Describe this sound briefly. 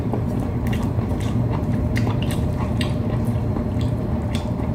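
A spoon stirring and scraping rice and vegetables in a stainless steel bowl, mixing bibimbap: scattered small clicks and taps against the metal with soft squishing of the food.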